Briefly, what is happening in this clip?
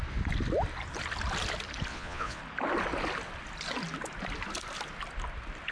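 Kayak paddle strokes dipping and splashing through the water at an irregular pace.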